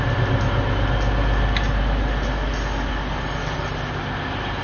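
Steady low hum of an East Midlands Railway Class 360 electric train standing at the platform as its passenger doors are opened with the push button. A short high tone sounds about two seconds in.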